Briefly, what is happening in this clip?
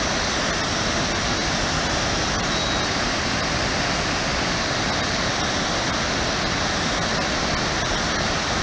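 Rushing water of river rapids and a small waterfall spilling over rocks: a steady, loud rush.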